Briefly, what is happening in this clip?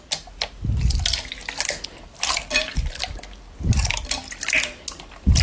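Clear green slime being pressed and squeezed by hand in a glass bowl: irregular wet clicks and pops.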